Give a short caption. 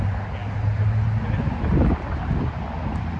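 Wind rumbling on the microphone, with players' voices and several sharp smacks scattered through it from a roundnet ball being hit and bouncing off the net.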